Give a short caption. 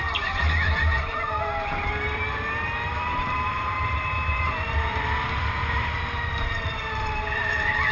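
Go-kart motor heard on board during laps, a whine that falls off into the corners and climbs again on the straights, over low road and tyre noise.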